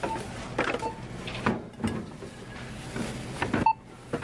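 Shopping being handled at a checkout counter: a plastic bag rustling and jars and bottles knocking on the steel counter as they are picked up and set down. A few short barcode-scanner beeps sound through it.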